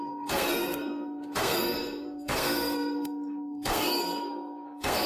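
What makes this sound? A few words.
pistol shots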